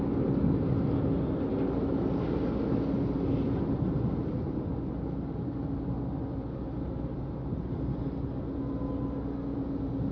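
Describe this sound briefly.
Steady low rumble of a ship's engines, with a steady hum, as the ship manoeuvres slowly alongside a quay.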